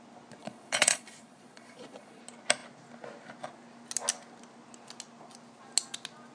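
Plastic LEGO pieces clicking and clattering as they are handled and fitted together on a wooden tabletop: a few sharp, separate clicks, the loudest about a second in.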